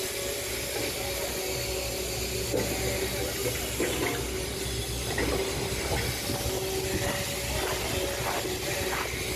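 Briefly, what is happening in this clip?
Hydraulic excavator working on a building demolition: a steady engine drone with a whine, broken by scattered knocks and crunches of concrete being broken.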